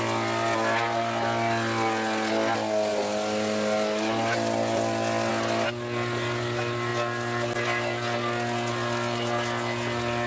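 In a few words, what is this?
woodworking machine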